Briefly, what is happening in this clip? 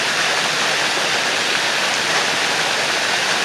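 Water fountains spraying in a pond, the jets falling back and splashing onto the water in a steady, even rush.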